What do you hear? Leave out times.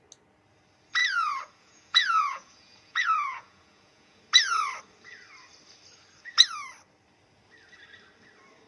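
High-pitched animal calls.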